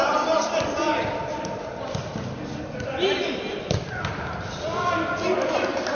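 Indoor football match sound: several players' voices calling out across a large echoing hall, with the thuds of the ball being kicked and one sharp ball strike about three and a half seconds in.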